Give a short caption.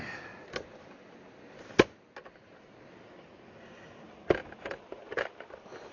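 Handling noise from a camera tripod being shifted and set down on rock.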